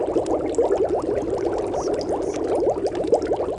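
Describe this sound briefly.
Continuous dense bubbling, like water at a rolling boil.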